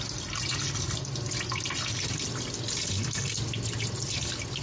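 Kitchen tap running into a stainless steel sink, the stream splashing and dripping over razor clams as hands rinse the grit out of them.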